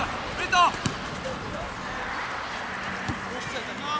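Football players shouting to each other on the pitch. A leather football is kicked with a sharp thud about a second in, and again more faintly near the end.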